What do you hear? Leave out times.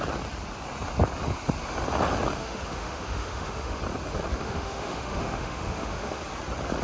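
Wind rumbling on the microphone over the wash of ocean surf on a beach.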